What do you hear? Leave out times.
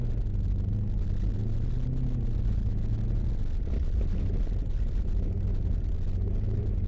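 Subaru Forester 2.0XT's turbocharged 2.0-litre flat-four engine heard from inside the cabin while driving on a snowy road. Its note rises and falls with the throttle over a steady low rumble of road noise.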